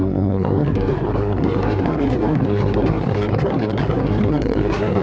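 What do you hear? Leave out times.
Small motorcycle engine running at a steady cruise, heard from the rider's seat with wind rushing over the microphone.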